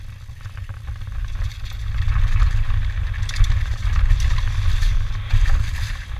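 Wind buffeting a helmet-mounted GoPro's microphone as a mountain bike rides fast down a rough dirt trail, with tyre noise and rattling from the bike. Loudest through the middle, easing near the end as the bike reaches smooth tarmac.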